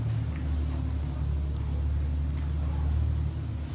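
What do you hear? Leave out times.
Jeep engine running steadily at low revs inside a tunnel, a constant low hum, with scattered faint clicks over it.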